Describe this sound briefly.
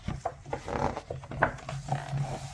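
A page of a picture book being turned by a gloved hand: soft paper rustling and sliding with a few light taps.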